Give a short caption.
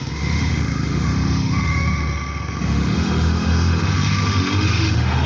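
Two single-cylinder motorcycle engines, a 150 cc Yamaha FZ-S V2 and a 100 cc Hero Passion Pro, revving hard and surging as they strain against each other in a rope tug of war.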